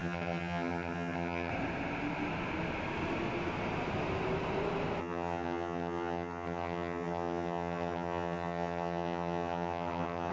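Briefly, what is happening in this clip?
Tokyo Metro Tōzai Line electric commuter train running through the station with a steady rumble.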